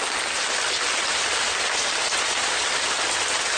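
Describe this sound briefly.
Heavy rain falling, a dense steady hiss flecked with sharp drop hits.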